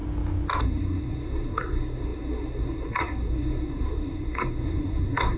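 Five faint, irregularly spaced computer mouse clicks over a faint steady hum.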